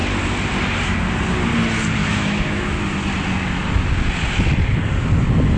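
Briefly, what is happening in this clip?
Road traffic passing close by: a steady, loud rumble of vehicle engines and tyre noise.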